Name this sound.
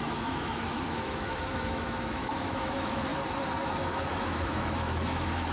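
traffic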